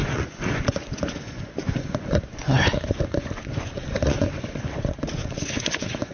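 Wind buffeting the microphone: an irregular, gusty rumble with many small knocks.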